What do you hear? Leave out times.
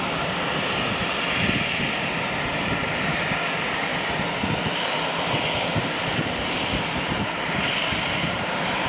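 Airbus A321 jet engines running with a steady rushing whine, with wind buffeting the microphone in low thumps.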